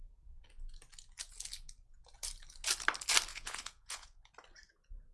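Foil trading-card pack wrapper, a 2022 Panini Certified Football pack, being torn open and crinkled by hand: a run of crackling rips and rustles, loudest about halfway through.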